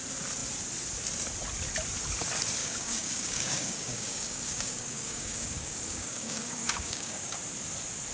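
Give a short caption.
A steady high-pitched insect drone, typical of cicadas, with scattered clicks and light knocks over it.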